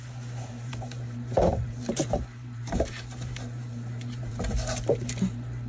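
Handling noise close to the microphone as a cat is moved aside: a sharp knock about one and a half seconds in, then scattered softer taps and rustles, over a steady low hum.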